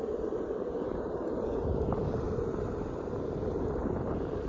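Longboard wheels rolling fast on asphalt: a loud, steady, low rolling noise.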